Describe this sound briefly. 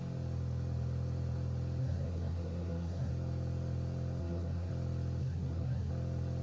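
Volkswagen Passat 1.8 TSI turbocharged four-cylinder idling steadily just after a cold start, heard through an exhaust with the rear muffler deleted.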